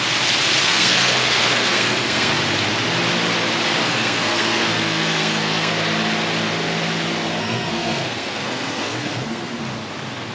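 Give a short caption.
Jeep Wrangler's engine pulling hard through a muddy water hole, its note stepping up and down, with the tyres churning and splashing through mud and water.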